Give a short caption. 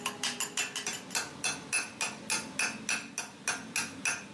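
Chipping hammer rapping on a freshly laid weld bead on a steel axle housing, knocking off the slag.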